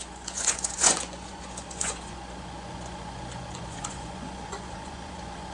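Light clicks and crinkles of a small plastic Shopkins blind basket being turned over in the hands, clustered in the first two seconds, then a few faint ticks.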